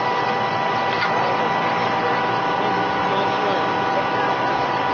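An engine idling with a steady drone and a sharp click about a second in, with faint voices in the background.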